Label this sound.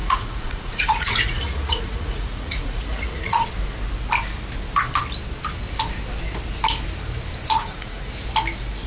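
water drip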